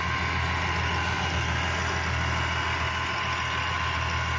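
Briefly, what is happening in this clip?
2010 Camaro's 3.6-litre V6 with a newly fitted Vortech supercharger idling steadily on its first start after the install.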